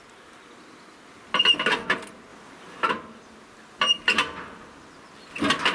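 Metal clanking of a hand crank handle in the nose of a UAZ off-roader: three short bursts of clanks as the engine is turned over by hand. Near the end the engine catches and settles into a steady run, started with the crank instead of a battery.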